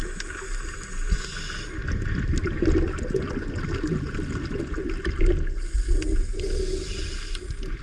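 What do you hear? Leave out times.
Scuba regulator breathing heard underwater: a steady gurgle of exhaled bubbles.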